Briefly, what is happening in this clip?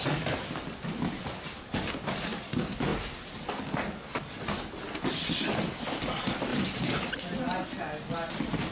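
Repeated irregular thuds and scuffs of bodies and bare feet on foam gym mats during MMA takedown drills, with voices in the background.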